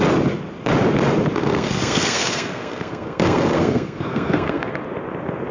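144-shot fireworks battery (cake) firing: loud shots and bursts near the start, just under a second in and again about three and a half seconds in, with hissing between them, then fading away toward the end.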